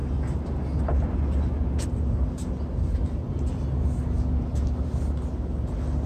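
Outdoor ambience: a steady low rumble with a faint steady hum, and scattered light clicks and ticks.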